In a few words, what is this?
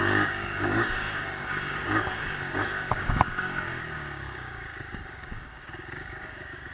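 dirt bike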